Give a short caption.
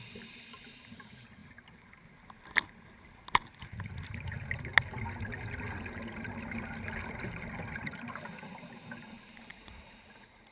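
Scuba diver's breathing heard underwater.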